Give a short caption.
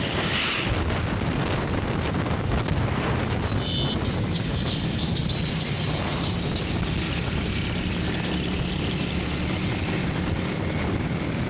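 Motorcycle riding along a road at speed: steady wind rushing over the microphone, with the bike's engine running underneath.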